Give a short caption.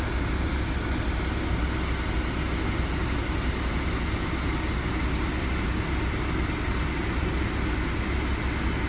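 Kenworth T680's PACCAR MX-13 inline-six diesel idling steadily, heard from inside the cab as a low, even rumble.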